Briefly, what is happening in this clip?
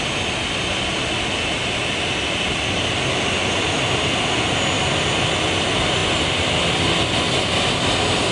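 Boeing 737-800's CFM56 jet engines running at idle during pushback.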